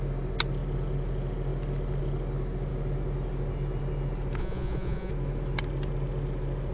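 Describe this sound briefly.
Steady low mechanical hum from a running machine, constant in pitch.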